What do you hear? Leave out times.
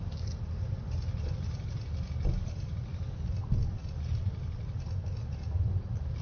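Steady low rumble with many light, scattered clicks and jingles.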